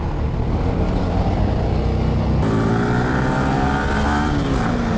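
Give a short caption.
Yamaha R15M's single-cylinder engine running under way in traffic.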